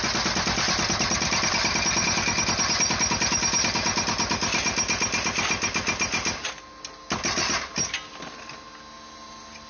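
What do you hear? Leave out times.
Hydraulic breaker on a remote-controlled demolition robot hammering into a concrete roof slab.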